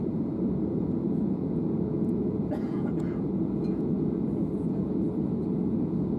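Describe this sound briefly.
Steady low rumble inside the cabin of a Boeing 737-800 taxiing, its CFM56 engines at low taxi thrust, heard from a window seat over the wing.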